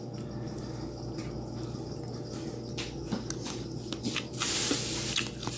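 A person eating a forkful of omelette: quiet at first, then soft chewing and mouth sounds with a few small clicks in the second half, over a faint steady hum.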